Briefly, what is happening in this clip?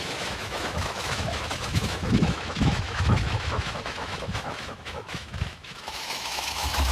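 Dry fallen leaves crunching and rustling in quick, irregular crackles under a running dog's paws, picked up close by a camera strapped to the dog.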